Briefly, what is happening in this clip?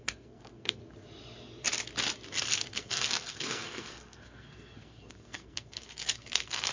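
Trading-card pack wrappers crinkling and tearing in two irregular clusters of rustling, as packs are ripped open and handled.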